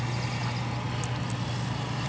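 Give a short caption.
A steady low mechanical drone, like an engine running at idle, holding level throughout.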